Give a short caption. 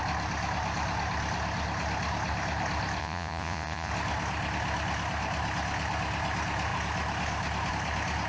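Engine of a home-built helicopter idling steadily at an even speed.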